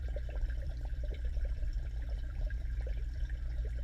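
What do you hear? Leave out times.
Muffled underwater sound picked up by a camera submerged in a fish pond: a steady low hum under a wash of water noise.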